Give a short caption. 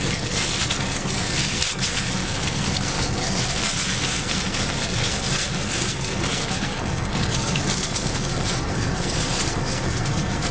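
Steady low hum and hiss inside a car cabin, with close, wet chewing and eating sounds.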